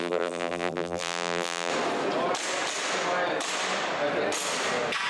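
Gas blowback airsoft pistol firing a string of sharp shots, roughly one a second.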